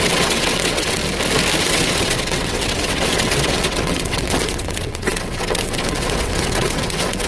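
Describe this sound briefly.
Heavy rain pelting the car's roof and windshield, heard from inside the cabin as a steady dense patter.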